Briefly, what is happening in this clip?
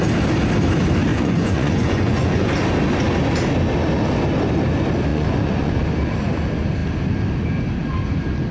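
Covered hopper cars of a freight train rolling past: steel wheels running on the rails.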